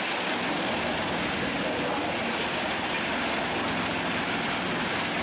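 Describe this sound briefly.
Truck-mounted Pezzolato PTH 1200/820 drum wood chipper, driven by the truck's MAN 480 hp engine, running under load while chipping logs. A steady engine note lies under the dense noise of wood being chipped and chips blown out of the spout.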